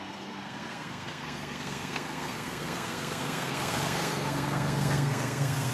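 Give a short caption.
Motor vehicle engine hum and road noise.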